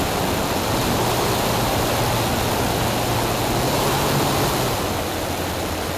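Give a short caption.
Steady rushing wind and airflow noise on the onboard microphone of an electric-powered RC Piper PA-18 model in a gliding descent.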